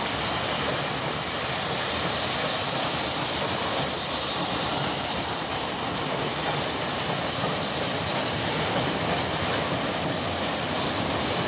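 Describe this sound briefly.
A long rake of open-top coal wagons (węglarki) rolling steadily past, their wheels running loudly over the rails in an unbroken stream of track noise.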